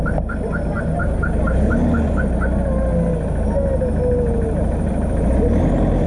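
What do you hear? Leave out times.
Mahindra Scorpio SUV engine running with a steady low rumble as the vehicle turns around on a rough dirt road.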